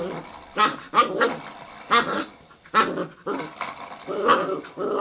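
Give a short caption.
Puppy growling and yapping in repeated short bursts while pawing and biting at a spring doorstop.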